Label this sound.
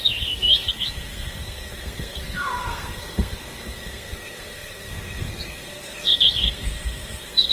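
songbird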